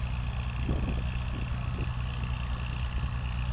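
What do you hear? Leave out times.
Antique farm tractor's engine pulling a weight-transfer sled under load, a steady, even low drone.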